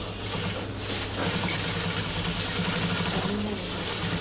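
Industrial lockstitch sewing machine stitching a seam through fabric: a steady motor hum, then about a second and a half in the needle starts running, a fast, even whir that keeps going.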